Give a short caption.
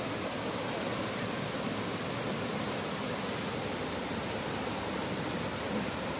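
Water rushing steadily down a small stepped waterfall, running over a series of rock ledges, heard as an even, unbroken hiss.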